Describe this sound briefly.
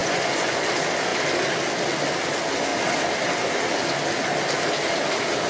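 Steady rain: a dense, even hiss of many small drops landing, with no change in level and no thunder.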